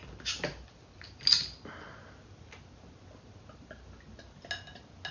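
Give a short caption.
A glass bottle of brown ale being uncapped and handled. Sharp clicks and clinks of the cap.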